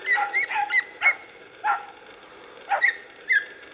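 Young Podenco Orito hunting dogs giving tongue in cover on rabbit scent: a string of about ten short, high yelping barks at an irregular pace, several dropping in pitch.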